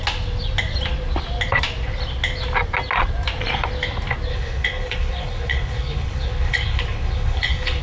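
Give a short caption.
Caulking gun clicking as black silicone is squeezed out.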